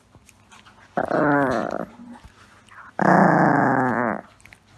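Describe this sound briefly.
Small Miniature Pinscher–Chihuahua-type dog growling while it chews and tugs on a drawstring cord.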